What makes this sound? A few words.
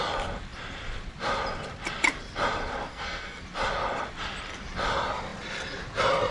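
breathing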